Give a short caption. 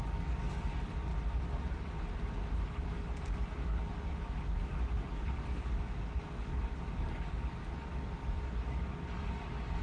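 Airbus A320 cabin noise while taxiing: a steady low rumble that wavers in level, with two faint steady whines over it and a light knock or two.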